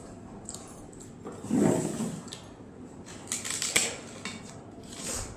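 Crisp fried papad being snapped and crumbled by hand over a ceramic plate, with a cluster of sharp crackles about three and a half seconds in. There are scattered light clicks and a short scrape earlier, from the plate being moved on the table.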